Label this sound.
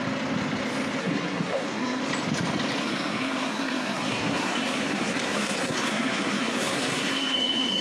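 garbage truck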